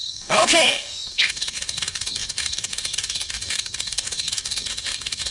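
Insects, crickets by their sound, chirping in a steady, rapid, high-pitched trill that takes over about one and a half seconds in. A short swooping sound comes just before it.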